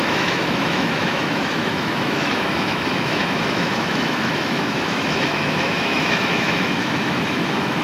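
Passenger train coaches rolling past on the rails: a steady rumble of wheels on track. A brighter hiss joins about seven and a half seconds in.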